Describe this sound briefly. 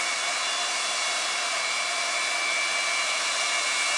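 Apache helicopter's turbine engines running with a steady high whine over a rushing noise.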